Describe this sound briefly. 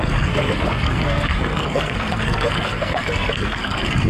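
Steady rush of flowing river water.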